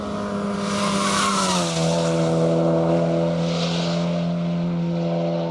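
A Volkswagen Golf race car's engine running at steady high revs as it drives past close by. The pitch drops about one and a half seconds in as it goes by, with a hiss of rushing tyre noise at the moment of passing. It then carries on at the lower pitch as it pulls away up the road.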